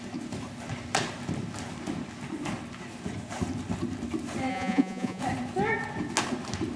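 A Welsh Cob's hoofbeats as it trots loose on sand footing. A person's voice cuts in about four seconds in.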